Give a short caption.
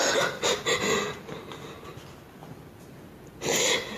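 A woman's breathy gasps and exhalations.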